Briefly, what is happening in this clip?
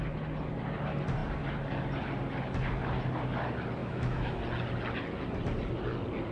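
Engines of WWII propeller-driven fighter and bomber aircraft droning through a dogfight, their pitch shifting as they pass.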